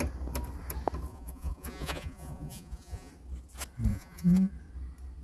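Scattered small clicks and taps of hands working plastic wiring connectors and tape in a dashboard, with a dull knock about four seconds in, over a low steady hum.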